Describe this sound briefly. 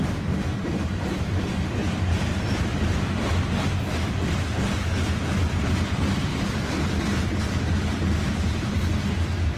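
Union Pacific mixed freight train's covered hoppers and boxcars rolling past. It makes a steady rumble of steel wheels on rail, with repeated clicks as the wheels cross rail joints.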